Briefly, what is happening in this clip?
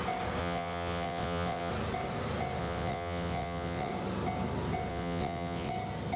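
Railway level-crossing alarm bell pulsing in a fast, even two-tone ring.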